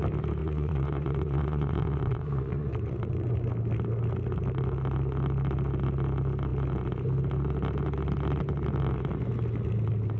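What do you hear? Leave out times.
Motorcycle engine running while riding in traffic, its pitch stepping up and down as the throttle and speed change.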